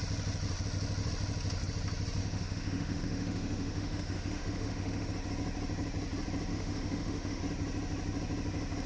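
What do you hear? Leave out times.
2013 Aprilia Shiver 750's V-twin engine idling steadily.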